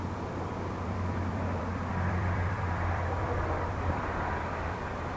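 Wind rumbling across the microphone of a head-mounted action camera in a steady low rumble that swells a little in the middle.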